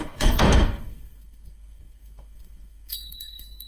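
Interior door shut with a few heavy thuds in the first second. About three seconds in, the metal lever handle's latch clicks, with a brief high metallic ring.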